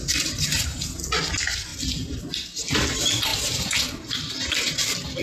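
Gloved hands peeling dried leaf wrapping off a sticky leaf-wrapped braised pork parcel: irregular small crackles, clicks and wet squishing of leaf and meat, with plastic gloves rustling.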